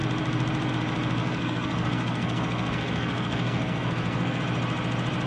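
Grizzly G0776 gunsmithing lathe running steadily under power while its tool takes a facing cut across the end of a spinning workpiece: an even motor and gear hum with the cutting noise over it.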